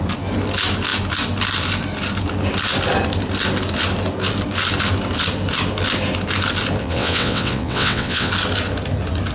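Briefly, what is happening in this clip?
Plastic 4x4 Rubik's cube layers clicking and clattering in quick, irregular runs as they are turned by hand, over a steady low hum.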